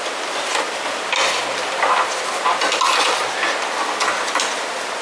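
Scattered light clicks and ticks of a hand screwdriver working small screws out of a plastic radio-cassette housing, the sharpest about a second in and a cluster of them near the middle.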